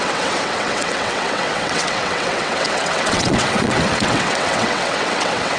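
Steady hiss of rain falling in wind, with gusts buffeting the microphone about three and a half seconds in.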